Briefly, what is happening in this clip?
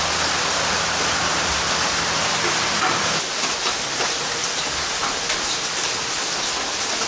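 Steady rain falling.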